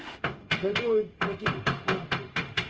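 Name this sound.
tapping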